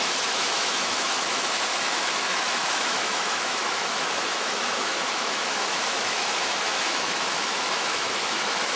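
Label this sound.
river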